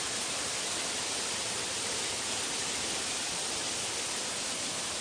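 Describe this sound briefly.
Waterfall pouring close to the microphone: a loud, steady rush of falling and splashing water.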